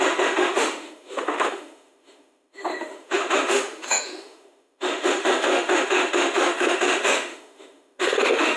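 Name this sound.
rag scrubbing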